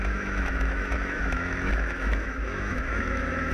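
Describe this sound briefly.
Kawasaki KLX250 dirt bike's single-cylinder four-stroke engine running under way, its revs rising and falling with the throttle and gear changes, with wind rumble on the microphone.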